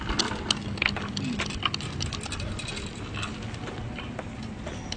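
Child's small bicycle with training wheels rolling over asphalt, giving a run of irregular light clicks and rattles over a faint steady hum.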